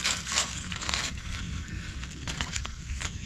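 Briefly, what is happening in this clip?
Dry leaf litter and twigs crunching and rustling underfoot as someone walks through forest.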